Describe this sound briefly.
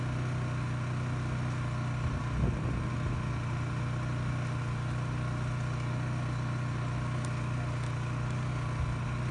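Polaris Sportsman 570 ATV's single-cylinder engine running steadily as the quad rolls along a rough grass trail at about 15 mph.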